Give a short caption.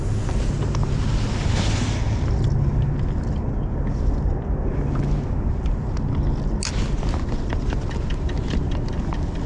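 Steady low wind rumble on the microphone, with a faint hum from the boat's bow-mounted electric trolling motor.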